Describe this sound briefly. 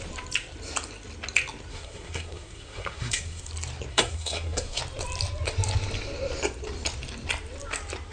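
Close-up eating sounds: wet chewing and lip-smacking of mouthfuls of rice and mutton curry, with the squelch of fingers mixing rice into the gravy. Many short wet clicks over a steady low hum.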